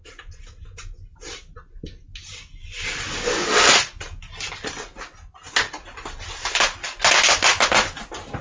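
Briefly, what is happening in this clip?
Packaging being handled and torn open by hand: scattered small clicks and scrapes.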